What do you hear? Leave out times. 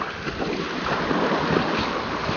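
Small waves washing onto a gravel beach, with wind buffeting the microphone.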